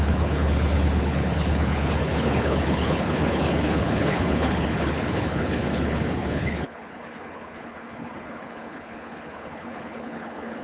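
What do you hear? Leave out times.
Union Pacific freight train passing close, with a heavy low rumble from its diesel locomotive and rolling cars.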